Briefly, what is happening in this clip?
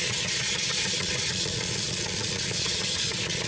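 A men's wedge sandal's sole pressed against the spinning abrasive wheel of a shoe-repair finishing machine, grinding it down to shape.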